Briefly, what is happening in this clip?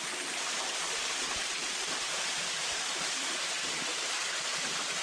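Steady rush of flowing water, an even hiss that holds at one level without let-up.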